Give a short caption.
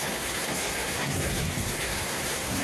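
Steady hiss of rain and rushing monsoon water, with irregular low buffeting beneath it.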